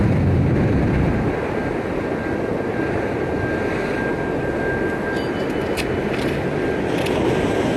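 A low engine drone fades away over the first second and a half, leaving a steady, quieter background rumble of outdoor noise.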